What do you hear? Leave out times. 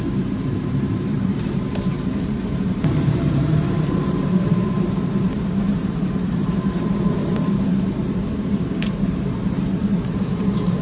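Steady low rumble of commercial kitchen equipment running, with occasional light clicks and knocks as food is handled and packed.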